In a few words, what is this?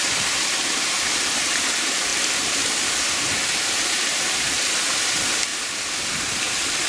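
waterfall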